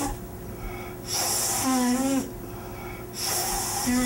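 A man breathing forcefully through his nose with one nostril pressed shut, three long airy nasal breaths about two seconds apart, each ending in a short steady hum.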